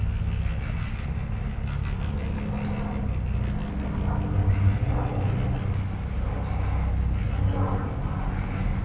Mostecká, Mariánské Radčice, Tschechien - village walk
strolling around in Mariánské Radčice village (Sony PCM D50, Primo EM172)